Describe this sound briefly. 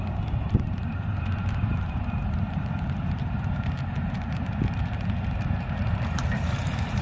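Wind rumbling on the microphone over a steady faint mechanical hum.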